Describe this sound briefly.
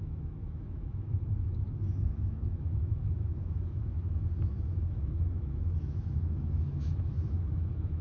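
Low, steady rumble of a car driving.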